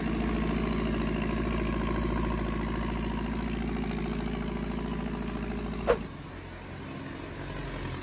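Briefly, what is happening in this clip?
Turbocharged Toyota forklift engine idling steadily.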